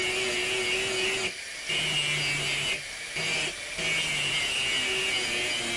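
Handheld angle grinder with an abrasive disc grinding a flat steel piece: a loud, steady, high-pitched grinding over the motor's whine. It breaks off briefly three times, between about one and three and a half seconds in, as the disc lifts off the metal.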